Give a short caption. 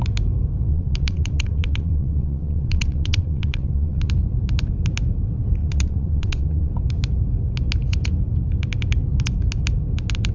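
Key presses on a Baofeng UV-5R handheld radio's rubber keypad: many short clicks in quick, irregular runs as a frequency is keyed in and saved to a memory channel. A steady low rumble runs underneath.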